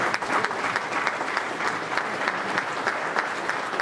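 Audience applauding steadily, with a few close, sharp individual claps standing out.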